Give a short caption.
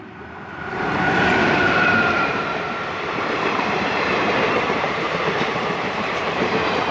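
WAP-4 electric locomotive's horn sounding loud, one steady note in three long blasts.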